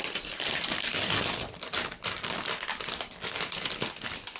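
Thin white wrapping paper rustling and crinkling as it is handled over a cardboard box, busiest in the first second and a half, then softer.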